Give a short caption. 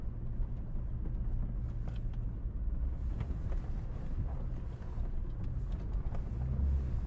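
Off-road vehicle driving slowly over a rocky wash, its engine a steady low rumble that rises and falls a little in pitch, with a few knocks and rattles from rocks and the body.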